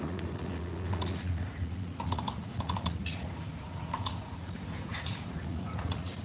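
Computer keyboard keys and clicks being tapped in short groups of a few strokes, the busiest run about two to three seconds in, over a faint steady background.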